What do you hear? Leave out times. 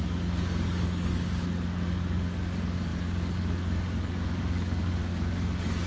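Robinson R22 helicopter in cruise, heard from inside the cabin: a loud, steady low drone from the engine and rotors that holds the same pitch throughout.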